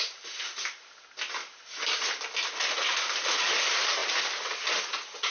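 Feed sacks being handled and shifted, a dense rustling and crinkling of bag material that starts about one and a half seconds in, after a few light knocks.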